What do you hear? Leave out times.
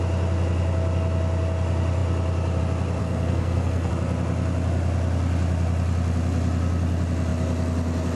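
Diesel-electric locomotive idling steadily: a constant low engine hum with a thin whine above it.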